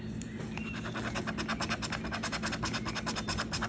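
A coin scratching the coating off a scratch-off lottery ticket in quick, even strokes, starting about half a second in.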